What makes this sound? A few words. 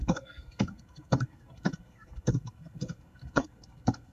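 computer keyboard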